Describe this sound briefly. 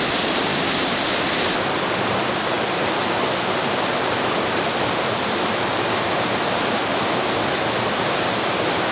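Steady rush of a rocky mountain creek's cascades and waterfall.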